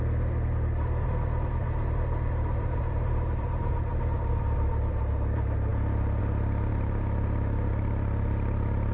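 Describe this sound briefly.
Kawasaki W800 motorcycle's air-cooled parallel-twin engine running steadily.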